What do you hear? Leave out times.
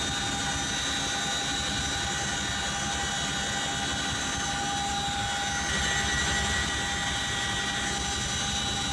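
CH-47 Chinook tandem-rotor helicopter in flight, heard from inside its cargo bay with the rear ramp open.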